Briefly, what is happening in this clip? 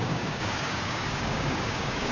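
Thunderstorm: a steady rush of rain and wind.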